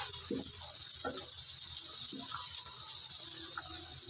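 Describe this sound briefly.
Chana dal and white dal with dried red chillies sizzling steadily in hot oil in a nonstick frying pan, with a few soft stirring sounds as the dal is moved around.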